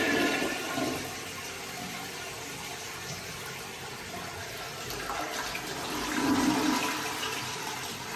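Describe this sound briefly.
Vintage 1936 Crane Mauretania toilet flushing.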